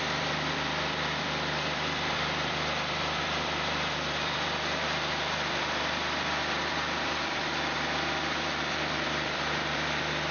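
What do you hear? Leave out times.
Wood-Mizer LT40 Wide portable sawmill's engine running steadily.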